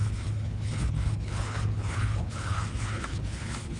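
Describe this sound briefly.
Cloth rag wiping a car's dusty dashboard in quick back-and-forth rubbing strokes, in several spells, over a steady low hum.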